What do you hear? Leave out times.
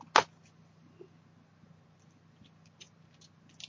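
Sharp clicks and light rattles of a clear plastic storage case being opened and handled.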